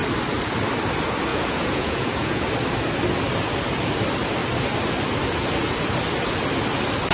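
Steady rushing roar of a waterfall's falling water. About six and a half seconds in it cuts abruptly to a louder, brighter rush.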